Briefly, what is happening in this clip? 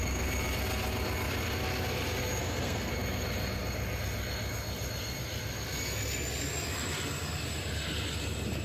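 A Korail diesel locomotive pulling a Saemaeul passenger train away from the station and passing close by.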